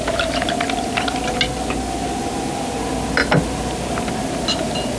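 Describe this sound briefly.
Glass clinking and tapping: a brandy glass and glass decanter handled and set down as brandy is poured, a few sharp clinks among smaller taps. Beneath them runs a faint steady hum that slowly wavers in pitch.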